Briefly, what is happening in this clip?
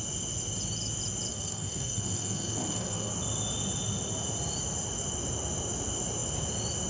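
Night insects singing in a steady, high-pitched, continuous trill.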